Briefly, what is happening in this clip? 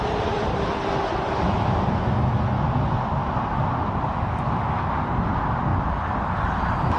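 Highway traffic passing: tyre and engine noise of cars and heavy trucks, including a front-loader garbage truck's diesel.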